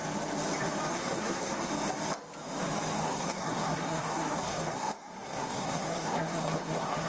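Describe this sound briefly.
Automatic welded wire mesh machine running, resistance-welding steel wire into mesh and winding it onto the roll.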